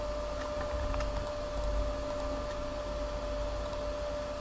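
Steady electrical hum and low room noise of a desk recording setup, holding one constant tone, with a few faint computer-mouse clicks.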